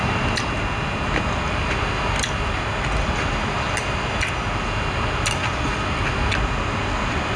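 Chopsticks clicking against a bowl while stirring and picking up noodles: about seven sharp, irregularly spaced clicks over a steady background hiss.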